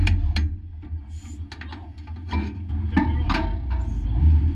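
Scattered clicks, knocks and rubbing close to the microphone inside a stock car's cockpit, over a low steady hum from the car's 1-litre engine idling.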